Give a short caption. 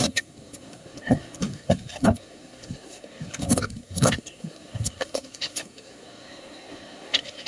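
Rustling and scratching of loose chopped glass-fibre strands as they are spread and pressed into a mold by hand. It comes in irregular bursts, with scattered light knocks in between.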